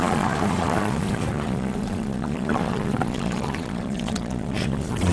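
Evinrude outboard motor running with a steady hum at trolling speed, with water splashing at the hull as a landing net is worked through the surface.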